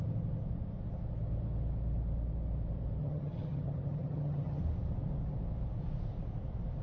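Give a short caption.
Scania P410 truck's diesel engine running steadily while driving along, heard from inside the cab as a low, even drone with road noise.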